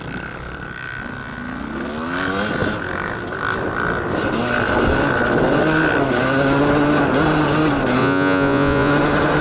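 Off-road enduro motorcycle engine picked up by a camera on the bike. The engine revs up as the bike accelerates, then holds a high, steady note with brief dips.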